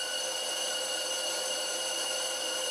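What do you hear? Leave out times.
A century-old Karger bench lathe, its motor on a frequency drive, running at about 300 RPM while a negative-rake insert takes a light facing cut across a cast-iron brake disc: a steady whine of several tones over the hiss of the cut.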